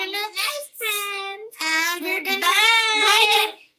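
Young girls singing and laughing together in high voices, in three phrases, the last about two seconds long and wavering, cut off just before the end.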